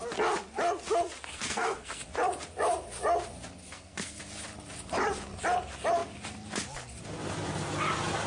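Dogs barking in short repeated barks, about one or two a second. Near the end a steady engine rumble grows louder.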